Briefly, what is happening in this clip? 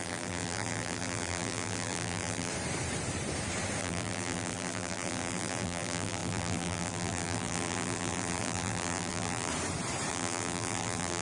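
Swollen, muddy torrent stream in flood, rushing through a narrow concrete channel: a steady, loud rush of water.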